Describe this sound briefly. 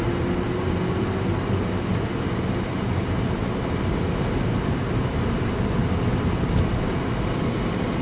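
Low, steady rumble of a car's engine and tyres on the road, heard from inside the cabin while driving.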